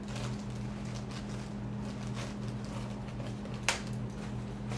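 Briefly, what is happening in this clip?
Thin plastic bag crinkling as small solderless LED connectors are fished out of it.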